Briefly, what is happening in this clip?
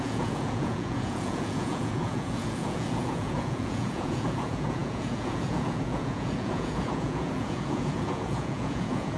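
JR East E231-series electric commuter train passing over a level crossing.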